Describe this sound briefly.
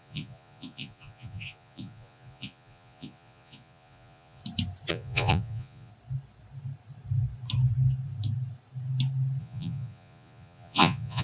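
Computer mouse buttons and laptop keys clicking.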